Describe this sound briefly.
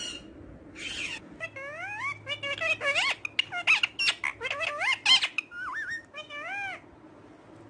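Ringneck parakeet vocalizing.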